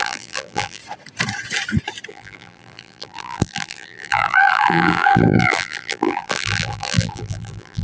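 A rooster crowing once, a loud call lasting about a second and a half near the middle. Around it come scattered small clicks of scissors snipping at bonsai roots.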